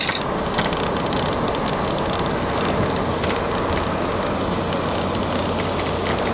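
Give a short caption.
Engines of a river car ferry running steadily.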